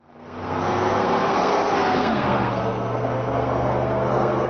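Dodge Ram 1500 V8 pickup with a Flowmaster American Thunder cat-back dual exhaust, accelerating past. The sound fades in after a short silence and climbs in pitch, then drops to a lower, steady exhaust note about two and a half seconds in as the truck pulls away.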